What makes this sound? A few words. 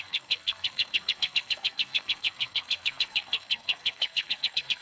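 bulbul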